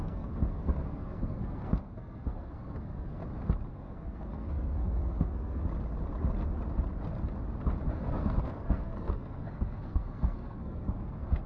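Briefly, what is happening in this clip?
Heavy truck's cab interior noise while driving over a rough dirt road: steady low engine and tyre rumble with frequent short knocks and rattles as the cab jolts over the ruts.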